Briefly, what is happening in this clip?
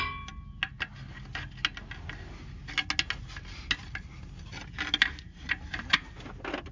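Small steel pry bar clicking, scraping and clinking against a transmission cooler line fitting on an Allison 1000 transmission as it is pried loose.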